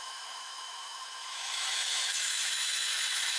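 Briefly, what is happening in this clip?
A milling machine's spindle drives a drill bit into a dozer flywheel, boring a bolt hole.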